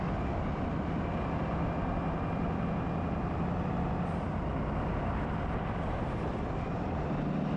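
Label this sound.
vehicle engine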